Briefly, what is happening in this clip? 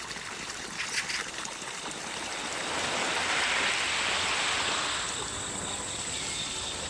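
Outdoor nature ambience: bird chirps over a steady hiss like running water, starting after a moment of silence.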